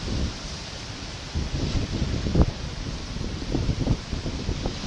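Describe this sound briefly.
Strong wind buffeting the microphone over rough ocean surf breaking on a rocky shore.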